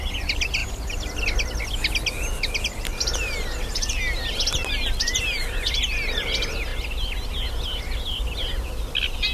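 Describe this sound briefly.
Reed warbler singing: a long, jerky run of chattering, rapidly repeated churring and chirping phrases.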